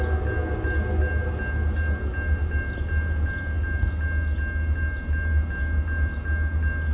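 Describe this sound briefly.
Norfolk Southern SD60E diesel locomotive approaching at a distance.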